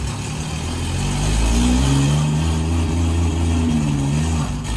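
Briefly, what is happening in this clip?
Turbocharged Toyota 2JZ straight-six running on a chassis dyno through light-load break-in pulls that bed in the abradable coating on the piston skirts.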